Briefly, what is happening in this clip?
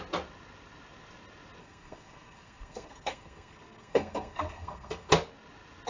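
Kitchen utensils on dishes.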